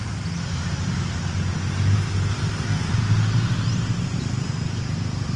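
Steady low rumble of motor-vehicle noise.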